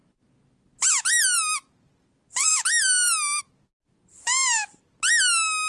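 A played sound of high-pitched squeaks, four in a row, each jumping up in pitch and gliding down, the last one held longest.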